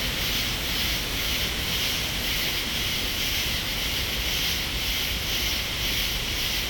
Soundscapes > Urban
AMBRurl-Summer Night, cicadas, distant thunder, 11PM QCF Trussville Alabama iPhone SE2 with Rode i-XY
A late summer night in a wooded neighborhood, Central Alabama. Cicadas, distant thunder.
Summer, cicadas, night, insects, field-recording, thunder